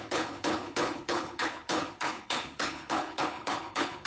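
Body hammer striking the sheet-metal front fender of a 1966 Plymouth Belvedere against a flat dolly held behind the panel, in a steady run of sharp metallic blows, about three and a half a second, each ringing briefly. The blows work out a slight dip that the welding clamp pulled into the panel near a fresh weld.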